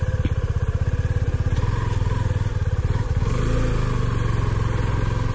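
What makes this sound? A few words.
motorcycle engine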